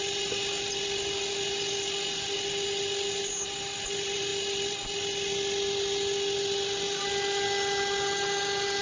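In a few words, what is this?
CNC router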